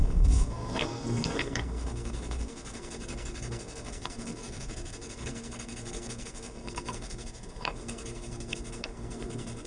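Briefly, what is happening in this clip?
Colored pencil scratching on paper in repeated back-and-forth strokes as colour is laid in, over a faint steady hum.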